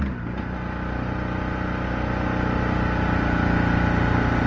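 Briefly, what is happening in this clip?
BMW R1100R's air/oil-cooled flat-twin boxer engine running under load while riding.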